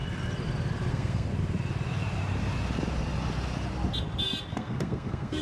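Roadside traffic noise: a motor vehicle's engine running close by, then two short horn toots, about three and a half seconds in and near the end.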